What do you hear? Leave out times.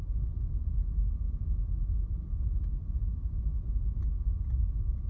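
Renault Clio 4 with the 1.5 dCi 90 four-cylinder turbodiesel driving, heard from inside the cabin: a steady low rumble of engine and road noise, with a faint steady whine above it.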